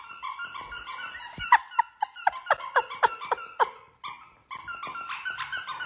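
Large dog whining in a run of short, high squeaks that each fall in pitch, about four a second, with scattered clicks around them.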